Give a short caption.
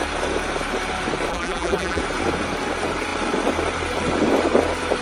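Diesel engines of heavy rally trucks running with a steady low rumble, one truck towing another out of soft sand on a strap, with irregular surges in the sound.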